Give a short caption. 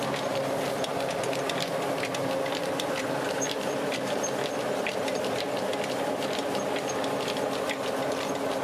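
Old belt-driven rice mill running: a steady mechanical drone with a hiss and many quick small ticks and rattles throughout.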